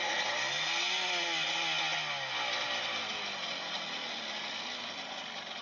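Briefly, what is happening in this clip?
Tohatsu 25 hp outboard motor running.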